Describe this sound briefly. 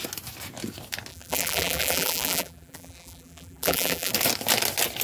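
Paper and plastic crinkling and rustling in irregular bursts, with short pauses between them: sheets and packets of stickers being handled and sorted through.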